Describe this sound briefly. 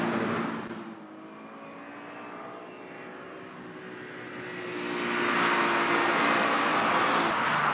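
A Subaru BRZ's flat-four boxer engine and tyres as the car is driven through mountain bends.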